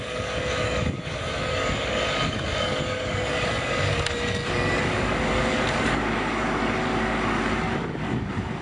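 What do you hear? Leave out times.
Farmtrac tractor engine running with a Rolmex KR520 hydraulic reach mower working.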